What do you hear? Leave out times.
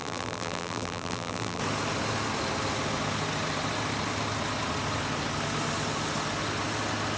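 Diesel engines of an Iveco Eurotrakker concrete mixer truck and a John Deere tractor running steadily.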